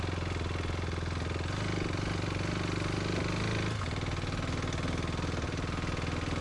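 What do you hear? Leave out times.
Motorcycle engine running steadily while riding over rough ground.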